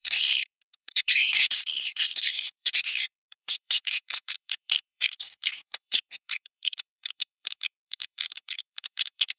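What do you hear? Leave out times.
Edited swiftlet lure-call recording.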